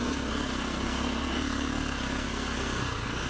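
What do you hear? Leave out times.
Dirt bike engine running continuously under way, its speed shifting a little up and down as the throttle is worked.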